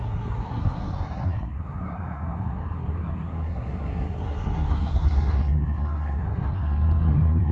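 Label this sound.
motor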